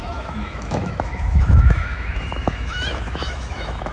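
Outdoor ambience with several distant high-pitched calls, one held and rising near the end, and a low rumble of wind or handling on the microphone a little under two seconds in.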